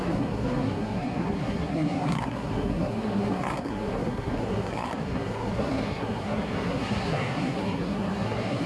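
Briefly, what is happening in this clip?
Motorbike riding in city traffic: steady engine and road noise heard from the rider's seat, with wind on the microphone and other scooters close by.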